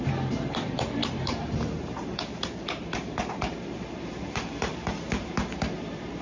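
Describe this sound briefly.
Plastic seasoning shaker shaken over a mixing bowl: short runs of sharp, quick clicks as it is shaken, several runs in a row.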